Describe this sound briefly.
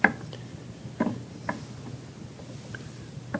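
Light clicks and knocks of hard statue pieces being handled, about a dozen at irregular intervals, as the arms are fitted onto the statue's body. A faint steady low hum runs underneath.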